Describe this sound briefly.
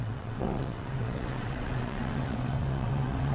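Street traffic, with a motor vehicle's engine running close by.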